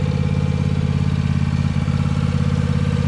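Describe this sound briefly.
Cub Cadet XT3 garden tractor's Kawasaki engine running steadily at one even speed, the tractor standing still.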